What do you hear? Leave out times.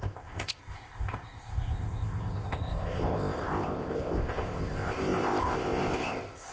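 Heavy dump truck engines running while a raised tipper body empties its load of stone.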